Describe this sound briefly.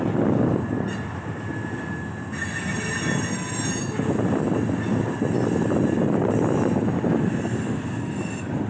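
Loaded freight cars of a long steel train rolling past on jointed track, with the wheels squealing in several bouts of high-pitched tones as they grind around the curve of a wye.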